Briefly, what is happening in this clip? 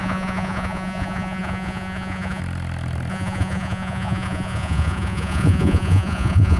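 Eicher diesel tractor engine working hard as it hauls two heavily loaded sugarcane trailers, a steady low drone.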